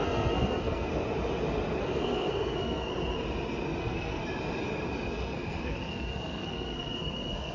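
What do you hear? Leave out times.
R160 New York City subway train pulling into an underground station platform.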